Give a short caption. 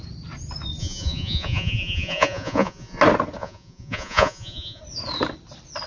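Chickens clucking, with many sharp knocks and clatters.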